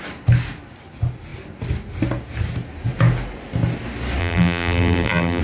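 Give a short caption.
Long thin wooden rolling pin (oklava) rolling back and forth over yeast dough on a floured counter, making a low rubbing rumble. Three sharp knocks break it up.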